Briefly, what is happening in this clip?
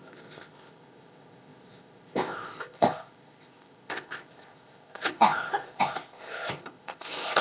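Sliding paper trimmer cutting through two layered sheets of craft paper.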